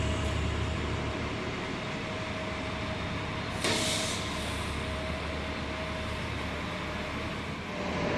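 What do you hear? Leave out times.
City transit buses, one of them a hybrid-electric, idling and moving through a covered bus terminal with a steady low engine rumble and a faint steady whine.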